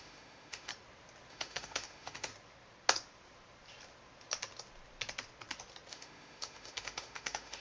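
Typing on a computer keyboard: irregular runs of soft key clicks as a file name and then a password, twice, are typed in. One louder click stands out about three seconds in.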